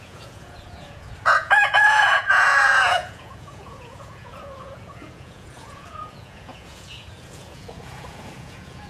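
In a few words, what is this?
rooster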